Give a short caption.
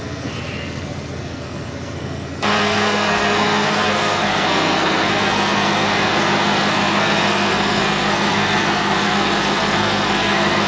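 Semi truck's diesel engine running steadily with the hydraulics that unload the trailer's gypsum load.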